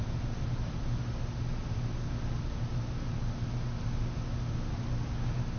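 Steady low electrical hum with an even hiss underneath, unchanging throughout: the background noise of the recording. The palette knife's strokes on the canvas do not stand out from it.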